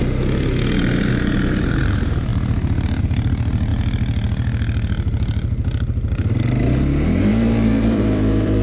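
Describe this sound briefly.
CFMoto CForce 600 Touring ATV's single-cylinder engine, heard from the machine itself.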